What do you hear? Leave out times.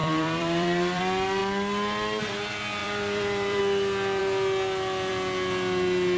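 Kawasaki ZX-10RR superbike's inline-four engine, through an Arrow WSBK full titanium exhaust, revving up and down on a dyno. Several brief cuts break the sound as the MoTeC quickshifter and auto-blipper change gear.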